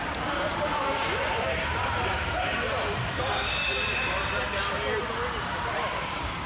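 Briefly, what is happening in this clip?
Many voices chattering at once in a large gymnasium hall, with scattered sharp knocks and a few short, high squeaks.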